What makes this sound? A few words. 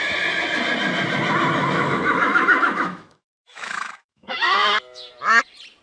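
duck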